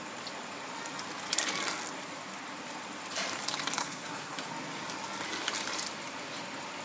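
Milk tea bubbling faintly at a boil in an aluminium pot, while a ladle pours it back into the pot in a stream, with brief louder splashes a few times.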